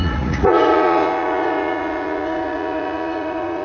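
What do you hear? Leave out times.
Diesel locomotive air horn sounding a multi-note chord.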